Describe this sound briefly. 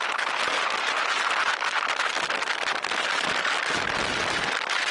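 Steady rush of wind and road noise while riding a personal electric vehicle.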